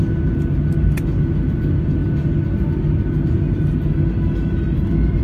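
Boeing 737 cabin noise during landing: a steady, loud rumble of jet engines and airflow heard from a window seat over the wing, with a steady engine whine on top. A brief click about a second in.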